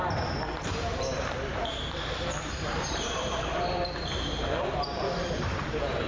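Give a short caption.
Table tennis balls clicking off paddles and tables in rallies at several tables, with short high squeaks of sneakers on the wooden floor. Background chatter runs underneath.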